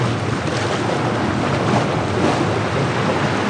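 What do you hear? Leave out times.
Small ocean waves washing in over a rocky shore, foaming and draining around the rocks in a continuous rushing wash.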